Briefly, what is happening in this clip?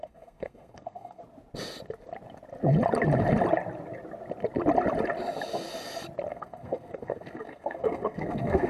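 Scuba diver breathing through a regulator underwater.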